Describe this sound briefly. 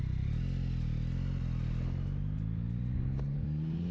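Yamaha XSR900's 890 cc inline-three engine on the road.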